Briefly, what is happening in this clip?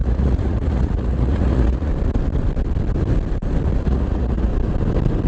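Kawasaki KLR 650's single-cylinder engine running steadily at road speed, its carburettor fitted with a KLX needle kit, mixed with heavy wind rush on the microphone.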